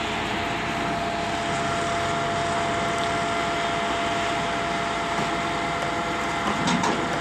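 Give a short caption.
Truck-mounted concrete pump running.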